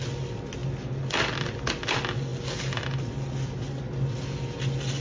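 Plastic cling wrap crinkling and rustling as it is pulled and pressed over dough on a metal sheet tray. There is a sharp knock about a second in, then a few lighter clicks, over a steady low hum.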